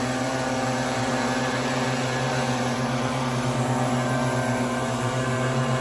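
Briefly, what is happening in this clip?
Two-stroke gas backpack leaf blower running steadily at high throttle.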